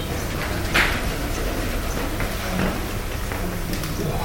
Soundscapes > Urban
250725 09h17 Albi Cloître Saint Salvy OKM1
Subject : Cloître Saint Salvy ambience, facing north. Date YMD : 2025 July 25 Location : Albi 81000 Tarn Occitanie France. Soundman OKM1 Binaural in ear microphones. Weather : Light grey sky (with small pockets of light). A few breezes About 16°c Processing : Trimmed and normalised in Audacity.